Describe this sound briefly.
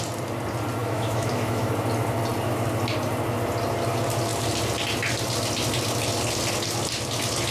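A handheld shower sprays water onto a West Highland White Terrier and the shower tray.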